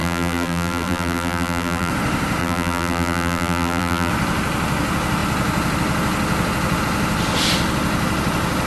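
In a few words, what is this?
truck engine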